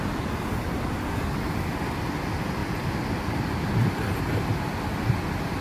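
Steady low rumble of a car's cabin while driving on a snow-covered road, engine and tyre noise, with a soft bump about four seconds in and a single sharp click a little after five seconds.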